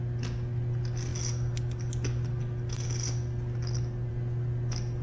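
Poker chips clicking faintly as a player handles and riffles them at the table, with one sharper chip click about three seconds in, over a steady low hum.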